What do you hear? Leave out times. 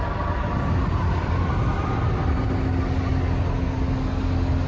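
Low, steady rumble of an amusement ride's machinery running, growing gradually louder as the ride builds up.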